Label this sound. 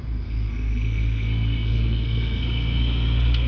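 engine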